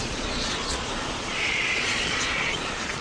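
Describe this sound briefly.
Vultures landing at a carcass.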